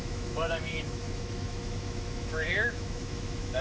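New Holland TR88 combine running, a steady low drone heard from inside its cab, with a constant hum over it.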